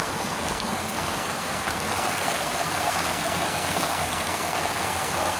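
Shallow rocky mountain stream running over stones: a steady rush of water.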